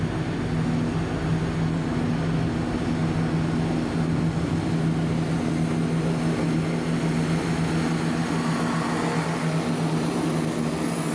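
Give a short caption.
A train at a station.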